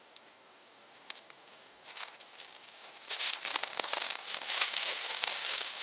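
Dry leaves crackling and rustling as a puppy paws and mouths them: a few scattered crackles at first, then continuous crackling from about three seconds in.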